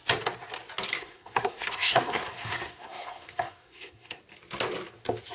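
Clear plastic packaging and a card tray being handled as a computer mouse is unpacked: a string of irregular plastic clicks, rattles and crackles.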